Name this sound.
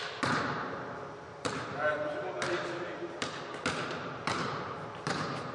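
basketball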